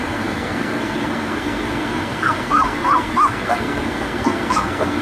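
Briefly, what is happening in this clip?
Two-week-old puppies whimpering and squeaking in a pile.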